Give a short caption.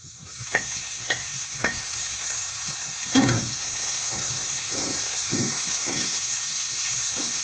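Chopped onion, tomato and green chilli sizzling in oil in a frying pan, with a spatula clicking and scraping against the pan as they are stirred.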